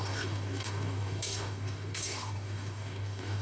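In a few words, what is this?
spatula and wok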